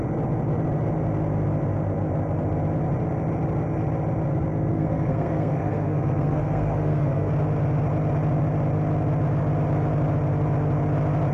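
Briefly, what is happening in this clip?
1972 Ski-Doo TNT 440 snowmobile's two-stroke engine running steadily under way, heard from the rider's seat.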